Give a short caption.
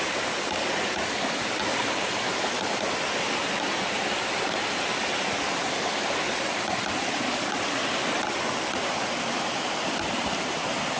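Steady rush of a small waterfall and creek, with irregular sharp clicks and crunches of footsteps on rock and dry leaves.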